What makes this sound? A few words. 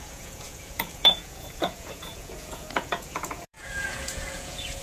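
clay pots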